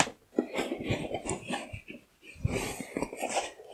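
Cardboard box being opened: scissors slicing the packing tape, then the cardboard flaps scraping and crackling as they are pulled open, a string of irregular crackles and scrapes with a short pause about halfway.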